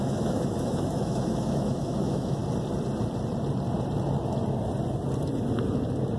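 Water from an automatic car wash spraying onto a car, heard from inside the cabin as a steady, rain-like hiss.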